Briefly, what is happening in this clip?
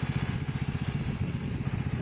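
The 16 hp engine of an MTD Yardman lawn tractor running steadily under load, driving its 42-inch two-stage snow blower through snow.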